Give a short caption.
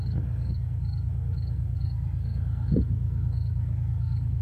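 Twin-section 2TE10L diesel locomotive's 10D100 two-stroke diesel engines running under load as it climbs a steep grade. The deep, steady rumble grows louder as the locomotive approaches.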